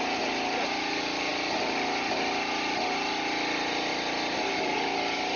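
Small engine-driven water pump running steadily, pumping floodwater out of the fish ponds; an even, unchanging engine drone.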